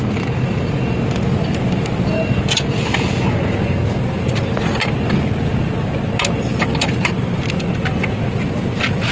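Hand work on a bus engine's belt drive while a new toothed V-belt is being fitted: a steady low rumble with several sharp metallic clicks and taps. The loudest taps come about four and a half and six seconds in.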